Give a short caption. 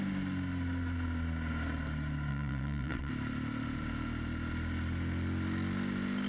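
Sport quad (ATV) engine running at road speed, its pitch slowly rising and falling several times as the throttle is opened and eased.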